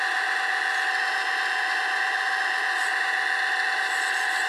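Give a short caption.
Drive motors and gearing of a radio-controlled Caterpillar 973D track loader model whining steadily as it crawls on its tracks through deep snow.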